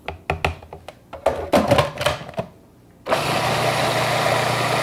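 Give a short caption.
A run of irregular clicks and knocks of a spatula against the plastic food processor bowl and its lid being fitted.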